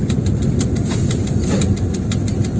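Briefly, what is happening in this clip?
Cab sound of a 2M62U diesel locomotive: its two-stroke V12 diesel engine running steadily at low power while the locomotive rolls slowly, with scattered light clicks and rattles over it.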